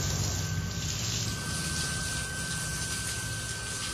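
Water spraying from a hand-held hose onto a woven cot, a steady hiss of spray splashing on the rope weave. A faint steady high whine runs underneath.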